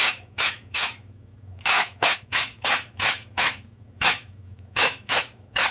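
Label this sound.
spray can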